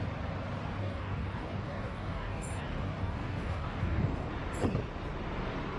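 Steady rushing background noise, with a couple of faint brief clicks over it about halfway through.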